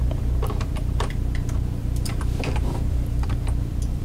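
Computer keyboard keystrokes clicking at an irregular pace, over a steady low hum.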